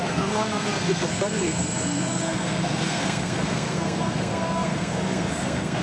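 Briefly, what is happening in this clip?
Steady engine and road noise of a moving vehicle, heard from inside it.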